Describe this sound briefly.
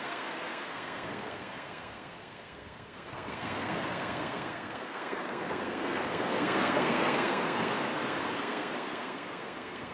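Ocean surf.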